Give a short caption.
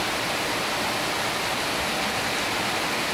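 Heavy rain pouring on corrugated tin roofs and trees: a steady, even hiss.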